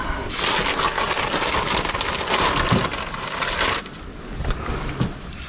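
A plastic bag crinkling and rustling for about three seconds as a hand digs into it, after a short knock about the start.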